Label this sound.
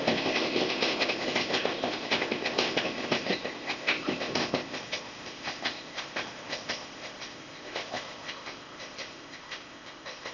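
train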